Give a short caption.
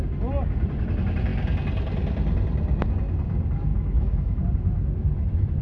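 Steady low rumble of a moving vehicle's engine and road noise.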